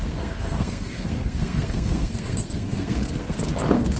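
Wind rumbling on a phone microphone, with irregular footsteps on dry, matted grass.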